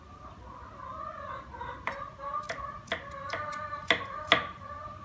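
Irregular sharp clicks and taps, about seven of them, from hands preparing shredded banana blossom over a bowl of water, over faint background voices.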